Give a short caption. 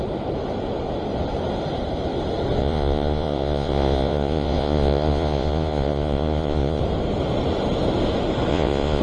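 Sea surf washing and churning against a rock ledge, with wind on the microphone.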